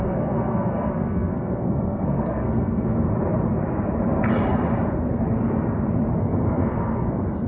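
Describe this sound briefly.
Steady night-time urban background noise: a low hum with a faint engine-like drone.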